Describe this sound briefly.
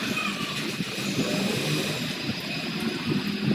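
Hand tools working on a motorcycle engine over a steady workshop background hum.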